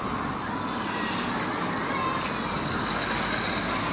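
Steady vehicle and street-traffic noise around a historic tram, with a faint steady whine above it.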